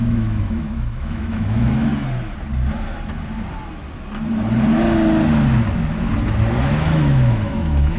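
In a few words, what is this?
SUV engine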